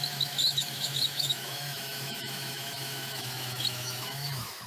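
Cordless drill boring through a steel knife blade with an oiled metal-cutting bit. The motor runs steadily while the bit squeals high against the hard steel for the first second and a half, and the drill stops near the end.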